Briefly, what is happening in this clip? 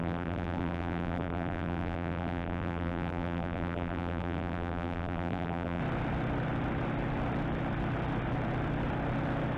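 Fanagoria ultralight trike's engine and pusher propeller running steadily in flight: a loud, even drone with no change in pitch.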